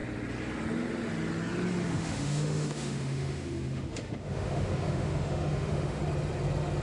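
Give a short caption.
GAZ-66 truck's V8 petrol engine pulling away.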